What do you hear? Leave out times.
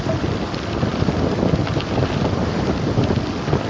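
Wind buffeting the microphone of a helmet-mounted camera during a fast bicycle descent, mixed with the rumble of tyres on a loose gravel road. A few faint clicks can be heard.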